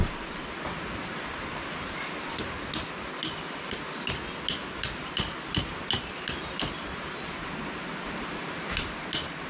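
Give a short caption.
Metal tent pegs being hammered into the ground.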